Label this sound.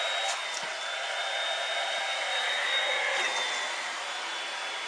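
vacuum cleaner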